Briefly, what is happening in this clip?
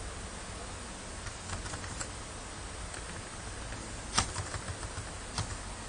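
Scattered clicks of computer keyboard keys and mouse buttons as new text is entered into a design, over a steady low hum.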